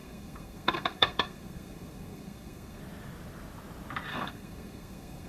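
Paintbrush clinking against a metal water can, four quick sharp clinks about a second in. Near four seconds in, the brush scrubs briefly in a pan of a watercolor paint set.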